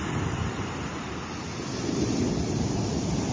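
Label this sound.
ocean waves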